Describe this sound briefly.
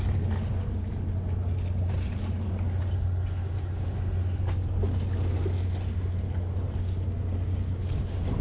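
Steady low hum of a boat engine with wind on the microphone, and a few small clicks of fishing tackle being handled.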